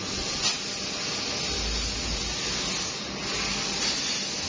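Steady hiss of a sheet-metal laser-cutting machine at work, with two short clicks, one about half a second in and one near the end.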